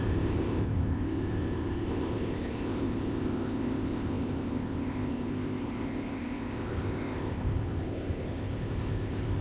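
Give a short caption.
1959 Ford Thunderbird race car's V8 engine heard from inside the cabin, running hard and climbing in pitch through the revs.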